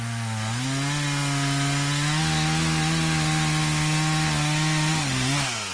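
Two-stroke chainsaw cutting into a log: the engine pitch rises about half a second in and holds steady under load in the cut, then falls away near the end as the throttle is let off and the bar comes out of the wood.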